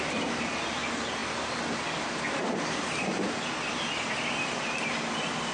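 Steady outdoor background noise with faint high chirps, and two brief soft sounds about halfway through.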